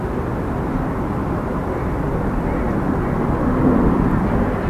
Limerick City, Co. Limerick, Ireland - Barrington's Pier
road traffic from Condell Road behind us, River Shannon ahead. From across the river industrial noise. Jet aircraft passing overhead. Some small propeller aircraft from Coonagh airfield.